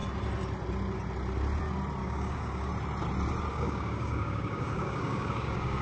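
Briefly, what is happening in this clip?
John Deere tractor's diesel engine running under load while pulling a mouldboard plough through dry soil.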